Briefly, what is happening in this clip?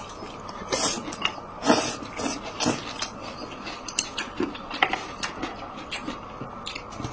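Close-up chewing of dumplings: soft biting and wet mouth clicks at an irregular pace over a faint steady hiss.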